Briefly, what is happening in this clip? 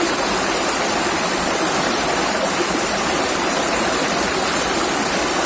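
Shallow rocky stream running over stones and small riffles, a steady, unbroken rush of water heard close to the surface.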